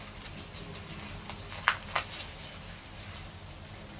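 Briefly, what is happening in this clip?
Paper strips rustling and crinkling as they are woven over and under through slits in a paper egg, with scattered light clicks.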